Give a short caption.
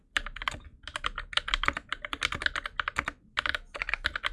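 Fast, continuous typing on an aluminium NK65 keyboard with NovelKeys Cream linear switches, lubed with Krytox 205g0 and fitted with TX switch films, under GMK keycaps.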